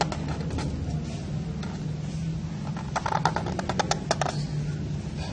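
A broad-tipped calligraphy marker scratching and tapping on paper as strokes are drawn: two short runs of quick clicks, one near the start and one about three seconds in, over a steady low hum.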